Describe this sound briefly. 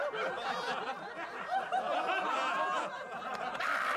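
Canned audience laughter: many people laughing and chuckling together at once, as a laugh track after a joke's punchline.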